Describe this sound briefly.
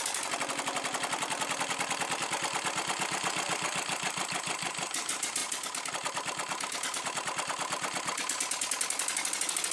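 Old single-cylinder diesel engine, spun by an electric motor through a flat belt, catching and running on its own with a rapid, even knocking beat.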